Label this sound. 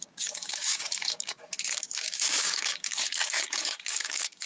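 card pack wrapper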